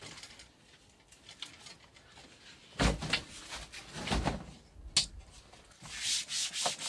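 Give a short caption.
Folding camping table with a metal frame being unfolded and set up: the legs and frame clack and knock, and the tabletop rubs and scrapes.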